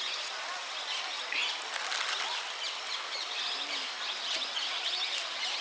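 Birds chirping and twittering over a steady outdoor hiss, with a few faint sharp clicks.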